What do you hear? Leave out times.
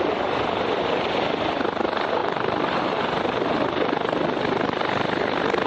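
Boeing MH-139A Grey Wolf twin-turboshaft helicopter running: a steady rush of rotor and engine noise with a thin high turbine whine.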